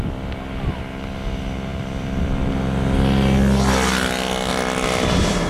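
Airbus A318 jet airliner on final approach flying past low, its engine noise swelling to a loud peak with a rushing hiss about three and a half seconds in. The engine tones then drop in pitch as it passes.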